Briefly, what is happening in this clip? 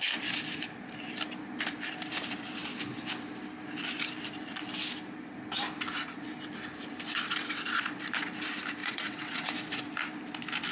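Stiff cardstock parts rustling and clicking as a stack of paper plates is handled and worked along a hexagonal paper shaft: many short, irregular clicks. A faint steady hum runs underneath.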